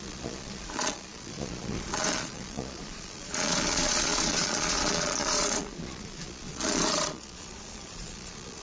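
Industrial bag sewing machine stitching a polypropylene mesh sack, running in spurts: two brief bursts, then a longer run of about two seconds, then one more short burst, over a steady low machine hum.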